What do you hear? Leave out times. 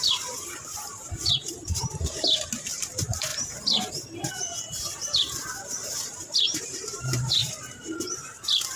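Hands crushing lumps of dry red dirt into powder: soft gritty crumbling and light thuds.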